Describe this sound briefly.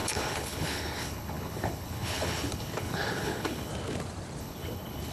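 Steady outdoor background hiss with scattered sharp clicks and knocks.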